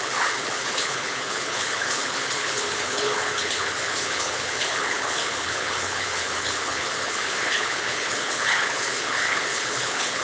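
Golgola pitha dough balls deep-frying in hot oil: a steady sizzle with small scattered crackles.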